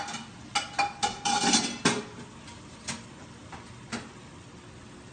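A plate and dishes clattering in a kitchen sink: a quick run of sharp clinks and knocks in the first two seconds, one with a short ring, then a few lighter knocks. Ground beef sizzles faintly in a skillet underneath.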